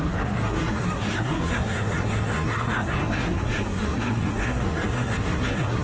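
Quick, scratchy strokes, several a second, as wet glue is worked along the edges of a fibrous handmade paper.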